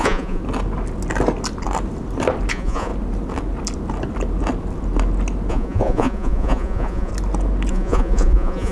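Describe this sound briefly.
Close-miked chewing and biting of spoonfuls of Thai spicy papaya salad tray with noodles and shrimp: a steady run of short mouth clicks and small crunches throughout.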